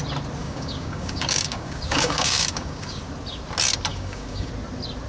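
Peugeot 307 engine being turned over by hand with a wrench during a timing-belt job, so that the new belt and tensioner move: four short scraping bursts, irregularly spaced.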